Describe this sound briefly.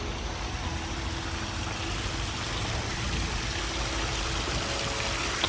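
Water spilling over a small tiered stone waterfall into a pond.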